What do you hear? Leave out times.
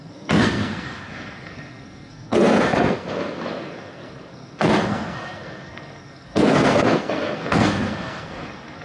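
A 9-shot, 500 g consumer fireworks cake (Raccoon Fireworks 9S American Anthem) firing shot by shot.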